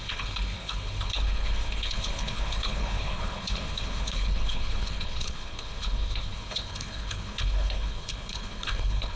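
Irregular light clicks and ticks from parts being handled at the top of the engine bay, over uneven low rumbling.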